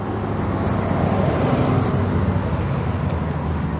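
A car passing on the street, the noise swelling and then fading over about three seconds, over a steady low hum.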